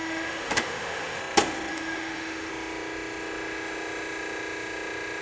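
20-ton Wabash hydraulic press's pump motor running with a steady hum while the two-hand palm controls are worked. Two sharp clicks come about a half and one and a half seconds in.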